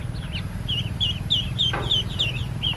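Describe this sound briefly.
A brood of ducklings peeping constantly.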